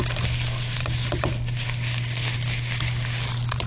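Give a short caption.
Water-soaked gym chalk being crumbled and crushed by hand.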